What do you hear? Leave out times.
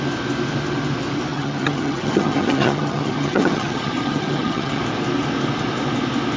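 A handful of light clicks and taps from a steel rule and pen handled on a sheet of gasket jointing material on a wooden bench.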